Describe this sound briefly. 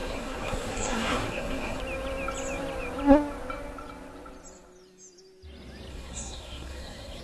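Mosquitoes whining in a steady high drone around the sleeper's net.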